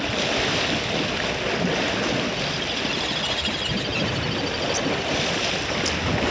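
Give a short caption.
Water sloshing and splashing as elephants bathe and swim in a waterhole.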